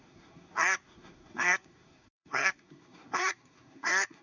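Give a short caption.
Duck quacking over and over.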